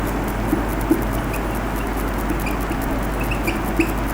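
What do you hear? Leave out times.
Felt-tip marker writing on a whiteboard, giving many short, faint squeaks over a low steady hum.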